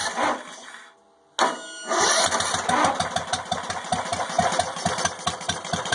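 Briggs & Stratton 14.5 HP Intek lawn-tractor engine cold-started without choke: a short burst of cranking, a brief gap, then the engine catches about one and a half seconds in and keeps running with a steady, slightly uneven firing beat. It is cold and running a little too rich, on a carburetor still set for a bigger 18.5 HP engine.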